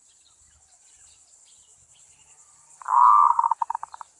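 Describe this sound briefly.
Zebra dove cooing.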